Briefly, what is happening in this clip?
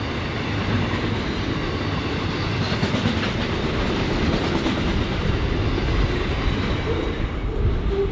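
Container freight train wagons rolling past at speed, wheels clattering over the rail joints in a steady rush of noise.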